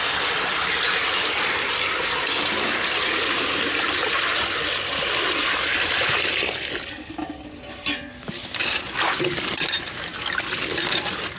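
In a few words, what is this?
water splashing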